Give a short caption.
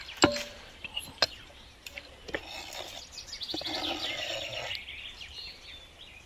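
Kitchen knife chopping green onions on a wooden cutting board.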